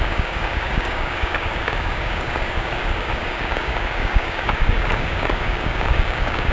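Steady hiss over a low rumble: a light single-engine propeller plane's engine running at low taxi power, heard through the headset intercom feed, with a few faint clicks.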